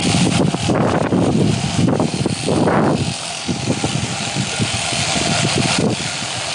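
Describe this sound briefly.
Electric sheep-shearing machine running steadily, its handpiece cutting through the fleece of a horned Jacob sheep.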